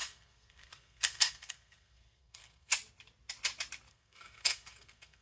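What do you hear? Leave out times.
3D-printed plastic seven-segment mechanical counter clicking as its cam stack is turned by hand, about ten sharp clicks spread unevenly, some in quick pairs. It is a function test of the segments under their rubber-band spring tension.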